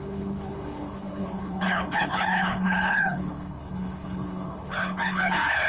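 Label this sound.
rooster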